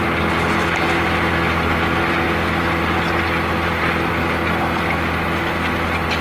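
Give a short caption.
John Deere 6150R tractor's six-cylinder diesel engine running steadily under load as it pulls a five-furrow semi-mounted plough through the soil.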